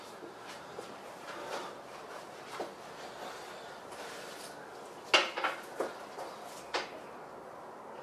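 Iron weight plates clanking on a barbell as they are handled and loaded onto the bar: a few faint knocks, then a cluster of sharp ringing metal clanks a little past halfway, and one more clank about a second and a half later.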